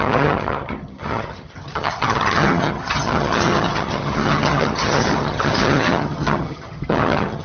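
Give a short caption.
Continuous rustling and scraping with irregular knocks and clatters, the sound of debris such as boards and sheet tin being handled and turned over.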